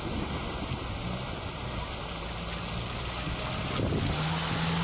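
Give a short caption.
Off-road vehicle's engine revving up and down as it drives through mud and puddles, getting louder as it comes close and passes.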